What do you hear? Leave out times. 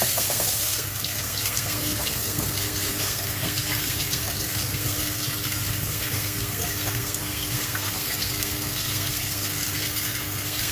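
Kitchen mixer tap running into a stainless steel sink while hands rinse under the stream.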